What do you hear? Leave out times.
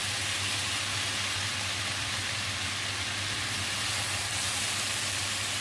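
Sliced potatoes, mushrooms and onion sizzling steadily in hot oil in a frying pan as they are turned with a plastic spatula, over a steady low hum.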